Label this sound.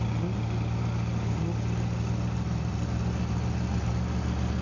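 car engine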